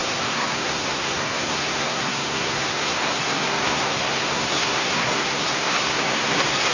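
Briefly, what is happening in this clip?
Steady, even outdoor background hiss with no clear pitched source, broken by a few short faint clicks.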